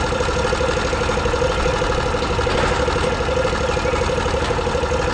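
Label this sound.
ATV engine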